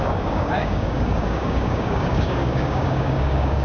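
Steady street traffic noise, with a vehicle engine's low hum growing stronger about halfway through.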